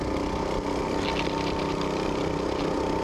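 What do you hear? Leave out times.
Small gasoline go-kart engine running under throttle, heard from onboard the kart, its pitch dipping and rising again a few times.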